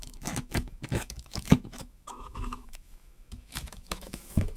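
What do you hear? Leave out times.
Flat-blade screwdriver prying metal staples out of a cardboard box: scraping, clicks and cardboard tearing.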